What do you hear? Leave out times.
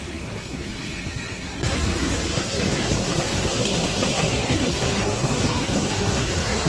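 Ocean waves breaking on a sandy beach, heard as a steady rushing noise with wind buffeting the microphone.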